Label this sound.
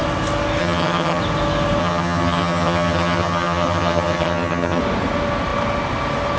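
engine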